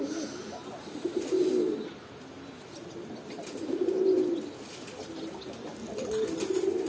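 Domestic pigeons cooing: low, burbling coos that come in spells, near the start, again about three and a half seconds in, and near the end.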